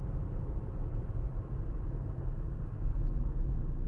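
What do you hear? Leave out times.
Car driving, picked up by a windscreen dashcam's microphone inside the cabin: a steady low road and engine rumble with a few faint knocks.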